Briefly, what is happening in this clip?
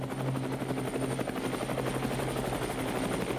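Car engine running steadily while driving, heard from inside the cabin, with road noise and a rapid fluttering throb.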